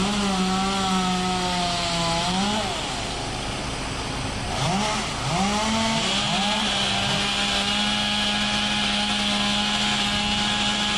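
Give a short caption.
A small engine revved up again and again in quick blips, each rising sharply and falling back.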